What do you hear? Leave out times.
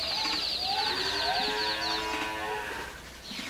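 Cattle mooing.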